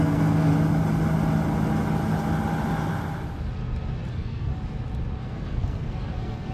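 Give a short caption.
Combine harvesters running while cutting wheat.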